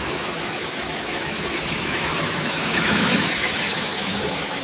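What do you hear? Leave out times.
Lionel O gauge toy trains running on metal track.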